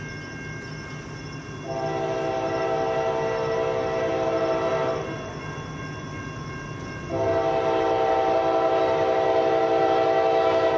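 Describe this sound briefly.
Freight locomotive's air horn, several notes at once, blowing the grade-crossing signal of long, long, short, long blasts and starting the pattern again as the train approaches.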